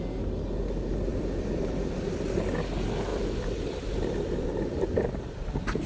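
Skateboard wheels rolling over rough concrete sidewalk: a loud, steady rumble, with a few sharp clacks near the end.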